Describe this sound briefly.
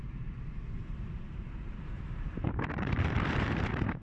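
Steady low road rumble of a car heard from inside the cabin while driving.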